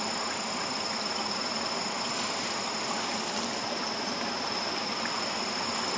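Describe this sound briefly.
Outdoor waterside ambience.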